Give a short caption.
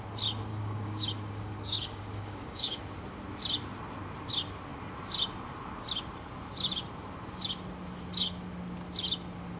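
House sparrow chirping.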